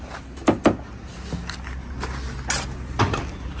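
Steel brick trowel knocking against concrete blocks and scraping mortar: a few sharp clinks, two close together just under a second in and two more in the second half.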